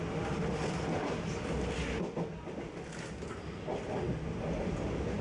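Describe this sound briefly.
RER C commuter train running, heard from inside the carriage: a steady rumble with irregular clicks and knocks of the wheels passing over rail joints.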